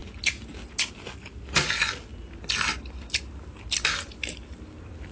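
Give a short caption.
Close-miked eating: fork clinking and scraping on a plate, with wet chewing and mouth smacks from spicy instant noodles.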